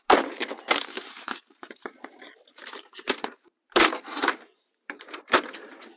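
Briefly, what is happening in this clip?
Clear plastic stretch wrap being torn and pulled off a cardboard-covered pallet load, in a string of irregular crinkling rips.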